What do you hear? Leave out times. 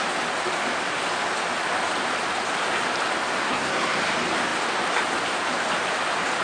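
Steady rain falling on shallow water, an even hiss of drops striking the surface.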